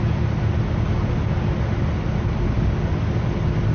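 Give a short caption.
Steady low engine drone with a constant hum, holding the same pitch and level throughout.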